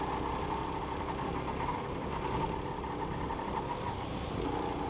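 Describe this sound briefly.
Go-kart engine running hard through a lap, its pitch dropping briefly several times into corners and climbing again as it accelerates out.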